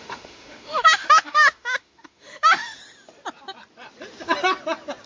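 Excited, high-pitched voices calling out and laughing in short bursts, with a few sharp knocks.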